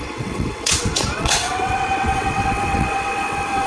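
A 16-FET electrofishing inverter switching on: three sharp clicks about a second in, then a steady whine of several high tones as it runs, quieter than a fan.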